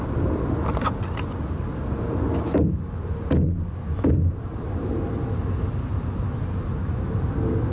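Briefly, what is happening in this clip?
Steady outdoor background rumble with light clicks and rustles of a tarot deck being handled and shuffled.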